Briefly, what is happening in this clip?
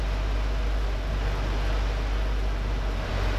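Robin DR400 light aircraft's piston engine and propeller droning steadily, heard inside the cockpit with rushing airflow, on the approach to land.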